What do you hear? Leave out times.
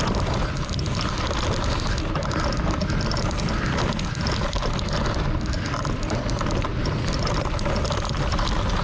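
Mountain bike riding fast down dry dirt singletrack: a steady rumble of tyres over the dirt with constant small rattles and knocks from the bike, and wind buffeting the camera microphone.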